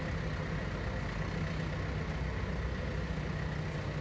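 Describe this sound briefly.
Yanmar US40 tractor's four-cylinder diesel engine running steadily at idle.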